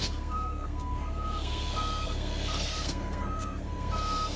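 A concrete truck's reversing beeper sounding in two alternating pitches over the steady running of the truck's engine. A sharp knock comes just after the start.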